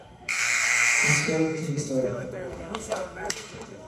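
Basketball gym buzzer sounding once: a buzz that starts abruptly about half a second in and lasts about a second, followed by scattered voices in the gym.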